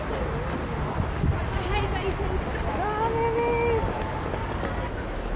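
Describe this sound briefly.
Outdoor crowd ambience: faint voices of people chatting and calling out.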